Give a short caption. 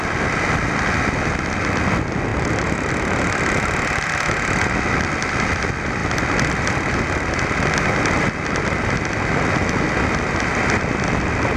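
Small single-cylinder two-stroke clip-on engine of an ABG (Velo) VAP moped running steadily at cruising speed, heard close up with wind rushing over the microphone.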